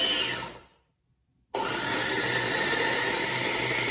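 Small electric food chopper run in two pulses while chopping vegetables in a little water. The motor winds down and stops just under a second in, then starts again abruptly about a second later and runs steadily.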